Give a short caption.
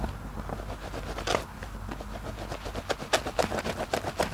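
A wet, soapy sponge squeezed and kneaded by hand in thick lather.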